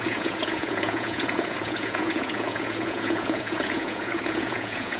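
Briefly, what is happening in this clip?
Water from a small tabletop fountain pouring steadily out of two fish-mouth spouts and splashing into the basin below.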